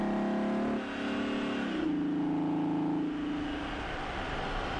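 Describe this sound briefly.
Vauxhall Omega's 3.2 24-valve V6 (Y32SE) with K&N air filter and custom exhaust, heard close to the intake in the engine bay, running at a steady cruise over road noise.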